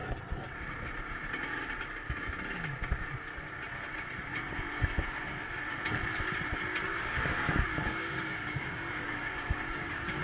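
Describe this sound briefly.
Off-road motorcycle engine running under way, its pitch rising and falling with the throttle, with several louder bursts of revving and occasional low knocks from the bike riding over the rough track.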